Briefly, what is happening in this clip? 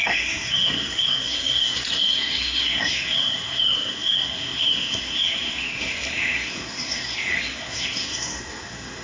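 Sharp knocks of a wooden club striking a metal wedge driven into the top of an upright wooden pole to split it.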